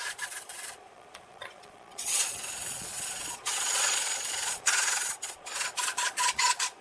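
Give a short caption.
A turning tool cutting into a large wood blank spinning on a lathe: a continuous rasping hiss of shavings being peeled off, broken again and again by brief pauses as the tool lifts off the wood. Many passes carry a faint whine that slides down in pitch.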